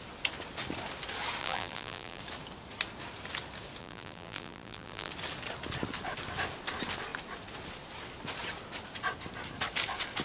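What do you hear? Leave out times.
Springer spaniel puppy panting as it hunts through dry leaf litter and brambles, with rustling leaves and sharp crackles of twigs throughout.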